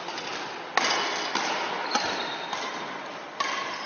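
Badminton rackets smacking a shuttlecock back and forth in a doubles rally, echoing in a large sports hall. Several sharp hits come about a second apart, the loudest a little over half a second in.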